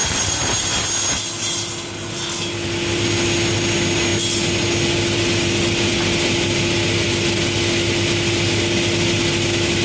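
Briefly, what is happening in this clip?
Sliding-table panel saw running steadily, cutting 18 mm MDF. Two passes through the board add a rougher, high whining sound.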